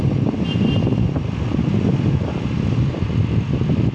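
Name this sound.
diesel engine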